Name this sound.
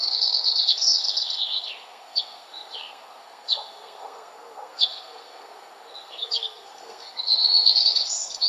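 bird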